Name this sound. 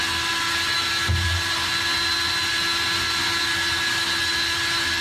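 blender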